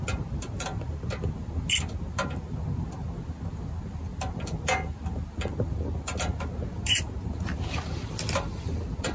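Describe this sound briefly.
Wood burning in a Soomloom MECA mini wood stove, crackling faintly with irregular small snaps and ticks.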